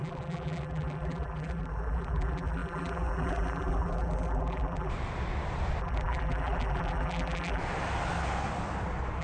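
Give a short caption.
Motorway traffic: a steady rush of tyres and engines that swells several times as vehicles pass.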